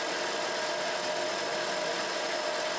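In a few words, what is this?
milling machine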